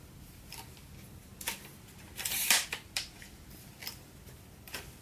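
Handling noise from a smartphone camera being moved to a new angle: a handful of light clicks and short rustles at irregular intervals, the loudest about two and a half seconds in.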